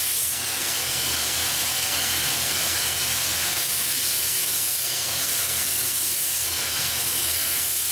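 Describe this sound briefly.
Belt grinder running with a steel cleaver blade pressed against the abrasive belt.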